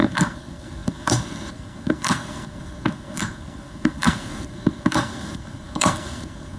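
Slime being pressed and folded by hand to make clicking pops, a sharp click about once a second with smaller clicks in between.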